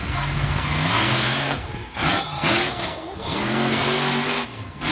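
Monster truck engine revving hard, its pitch climbing and dropping several times over a loud exhaust roar.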